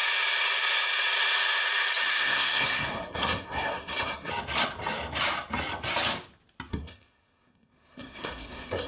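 Bandsaw blade cutting through a wooden tool handle, a steady hissing run that stops about two seconds in; then a hand plane shaving the handle in a run of short rasping strokes.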